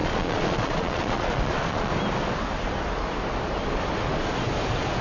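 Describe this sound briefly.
Sea waves washing in.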